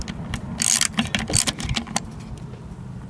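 Ratchet and socket clicking as a rusty bolt is backed out of a riding mower's differential casing: a string of irregular sharp clicks for about two and a half seconds, with a louder burst of noise about a second in, then only faint ticks.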